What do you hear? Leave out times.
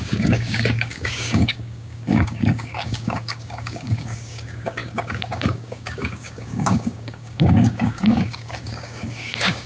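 Boxer dog eating from a metal bowl.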